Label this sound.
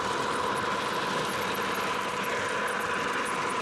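model train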